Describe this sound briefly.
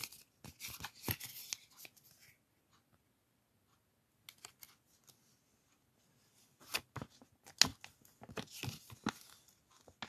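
Clear plastic sticker sheets and their cellophane packaging crinkling and rustling as they are handled, in irregular bursts.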